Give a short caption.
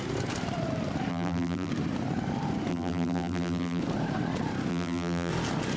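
Trial motorcycle engines running at low revs, with a few brief rises and falls in pitch from the throttle.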